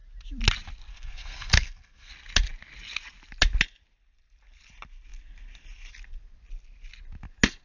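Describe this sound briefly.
Shotgun shots at incoming geese.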